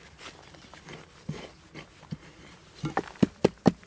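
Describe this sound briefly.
A small mattock chopping into packed earth to dig out a hole.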